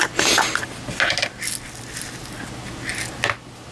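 Small plastic jar of sequins and clay embellishments being opened and tipped into a palm: light rattling and clicking of the small pieces, with a quick cluster of clicks about a second in and one sharp click near the end.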